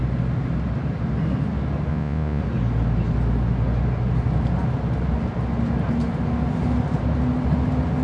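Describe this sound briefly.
Mercedes-Benz Citaro O530G articulated bus running along with a steady engine drone.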